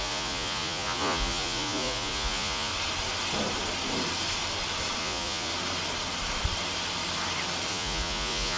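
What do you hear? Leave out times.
Steam hissing steadily from around the cylinders of a standing SR Schools Class 4-4-0 steam locomotive.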